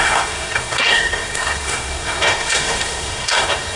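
Light knocks and clatter of wooden boards being handled and set against a workbench. About five short strikes, the loudest about a second in with a brief ring.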